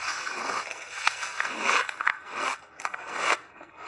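Refrozen ice crunching as big bites are taken out of a large chunk and chewed: a dense run of crisp, squeaky crunches and cracks in irregular bursts.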